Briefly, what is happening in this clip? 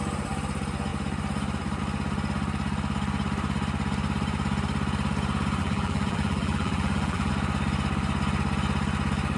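Small gasoline engine of a Woodland Mills HM130MAX bandsaw sawmill running steadily at idle, with no cut under way.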